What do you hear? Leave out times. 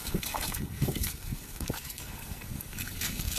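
Hands splashing and sloshing in shallow muddy water, groping for fish, in many short irregular splashes. A steady low rumble of wind on the microphone runs underneath.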